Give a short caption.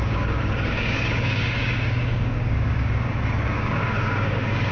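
Road traffic passing.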